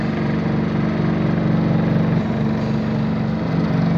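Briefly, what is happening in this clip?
Home oxygen concentrator running: its compressor gives a steady mechanical hum with a fast, even pulsing.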